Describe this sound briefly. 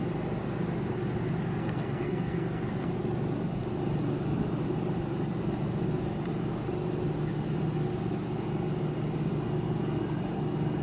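Firefighting helicopter flying over.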